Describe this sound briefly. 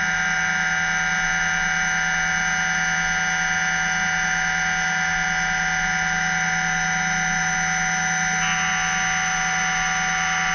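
Okuma MULTUS U4000 multitasking machine milling a clevis part with a small end mill: a loud, steady whine of several held tones from the spindle and the cut.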